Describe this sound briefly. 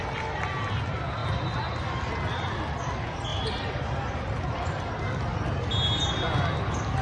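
Busy volleyball tournament hall: many overlapping voices of players and spectators, short sneaker squeaks on the court floor and ball contacts during a rally.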